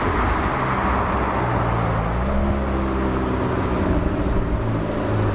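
McLaren 720S's twin-turbo V8 running as the car drives past at low speed, a steady, low engine note.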